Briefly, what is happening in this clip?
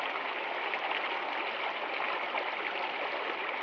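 Shallow stream running over a low rocky step in a small cascade: a steady rush of flowing water.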